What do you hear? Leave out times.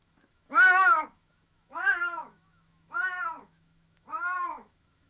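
Adult Siamese cat meowing over and over.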